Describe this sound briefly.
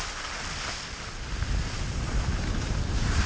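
Wind buffeting a GoPro Hero 5 Session's microphone during a fast ski descent.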